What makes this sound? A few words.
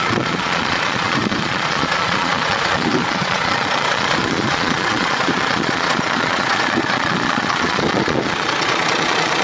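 truck engine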